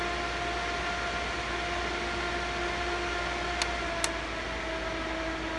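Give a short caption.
Enz Dundee D1 handheld fan running on its top speed setting, a steady rush of air over a steady motor hum.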